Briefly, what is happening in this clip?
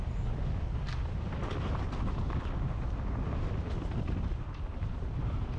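Wind rumbling steadily on a helmet-mounted camera's microphone while a mountain bike rides down a dirt forest trail, with scattered clicks and knocks from the bike rattling over bumps.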